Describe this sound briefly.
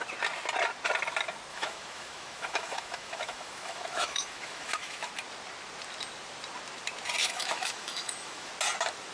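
Axe chopping firewood on a wooden chopping block.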